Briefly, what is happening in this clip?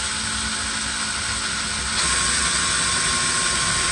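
Handheld electric drill running continuously with a steady whine as a twist bit bores a peg hole through a small piece of wood.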